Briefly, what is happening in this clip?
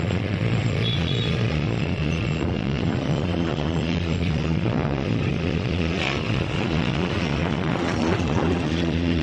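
Bajaj Pulsar P150's single-cylinder engine running steadily as the bike pulls away and rides along the road, heard from the rider's seat over a haze of road and wind noise.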